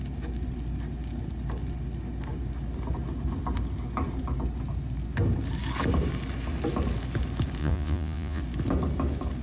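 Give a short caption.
Egg and sausage pancake sizzling in oil in a frying pan, with a wooden spatula scraping and knocking against the pan.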